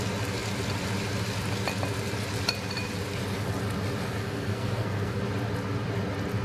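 Mussels, squid and prawns sizzling in hot olive oil in a frying pan, a steady hiss over a low hum, while the pan is tossed. A short clink about two and a half seconds in.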